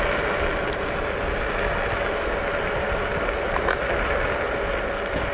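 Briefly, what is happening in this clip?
Wind buffeting the microphone and tyre rumble on cracked asphalt from a Fluid Horizon electric scooter riding at speed, with a faint steady hum.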